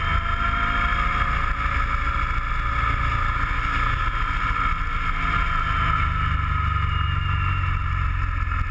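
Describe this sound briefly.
Motorcycle running at road speed, heard from its own camera mount: a heavy low wind-and-road rumble under a whine that slowly rises and falls with speed.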